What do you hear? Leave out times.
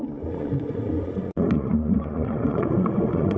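Underwater ambient noise: a steady low rushing of water.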